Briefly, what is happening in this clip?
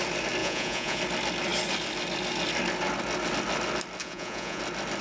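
Benchtop drill press motor running steadily while a step drill bit is fed down through light plywood, drilling pattern holes.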